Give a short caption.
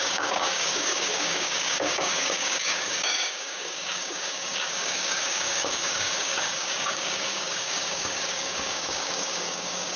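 Curry spice paste sizzling in a non-stick frying pan as it is fried down until cooked.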